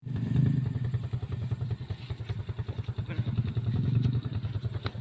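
A vehicle engine idling: a steady, low, rapidly pulsing rumble, with a few sharp clicks and knocks over it.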